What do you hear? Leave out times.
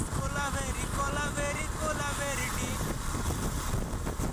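A Yamaha motorcycle being ridden: a steady rush of wind buffeting the microphone over the running engine and road noise.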